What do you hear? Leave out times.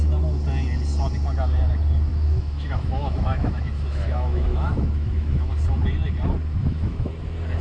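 Small car's engine and road noise heard from inside the cabin while driving at low speed.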